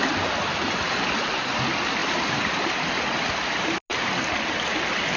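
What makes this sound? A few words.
stream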